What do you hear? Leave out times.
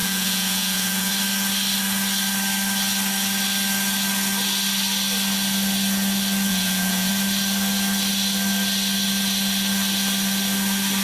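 CNC router spindle running steadily while its small end mill cuts a pocket into a foam block, a constant low drone with a high hiss above it.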